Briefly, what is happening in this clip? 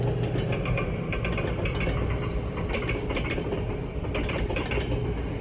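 Blue passenger coaches of an electric train rolling past, their wheels clattering in an uneven rhythm of clicks over a low steady rumble.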